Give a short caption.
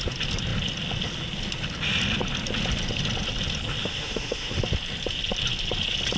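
Mountain bike riding down a dirt flow trail: a steady rumble of wind and tyre noise, broken by frequent clicks and rattles of the bike over bumps.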